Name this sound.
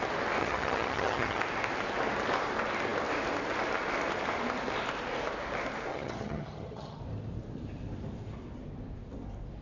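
applause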